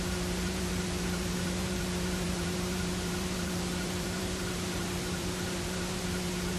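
Steady hiss with a constant low electrical hum and a fainter higher tone: the noise floor of an old videotape recording, with no sound of the game on it.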